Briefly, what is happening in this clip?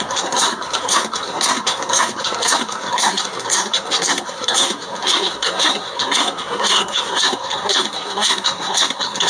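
Old Ruston Hornsby-type stationary diesel engine running, with a steady, even, rhythmic clicking clatter of its valve gear.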